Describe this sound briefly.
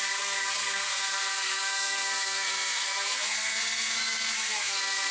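Small handheld rotary tool with a thin disc running against a brass lighter part. Its motor whine wavers, dipping and recovering in pitch as the disc is pressed to the metal.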